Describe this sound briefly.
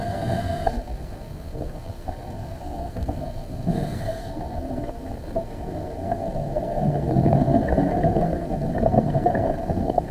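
Underwater sound heard through an action camera's waterproof housing: a steady muffled rumble and gurgle of a scuba diver's exhaled bubbles, with a few brief hisses of breaths drawn through the regulator.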